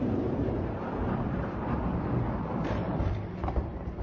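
Two oversized die-cast Hot Wheels monster trucks rolling down a long orange plastic track: a loud, steady rumble of plastic wheels on the plastic lanes. A few sharp clacks come near the end, then the rumble eases off.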